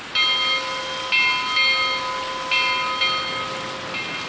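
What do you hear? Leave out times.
A tower bell tolling in a series of strokes, each note ringing on, over falling rain.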